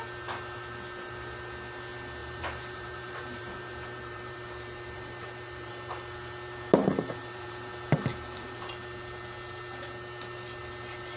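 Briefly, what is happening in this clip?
Steady electrical hum with several fixed pitches, broken by a few short knocks and clicks of a plate and food being handled.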